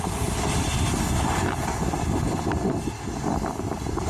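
Narrow-gauge railway carriages rolling slowly past on the track: a steady low rumble of wheels on rails, with a few brief sharp clicks and squeaks.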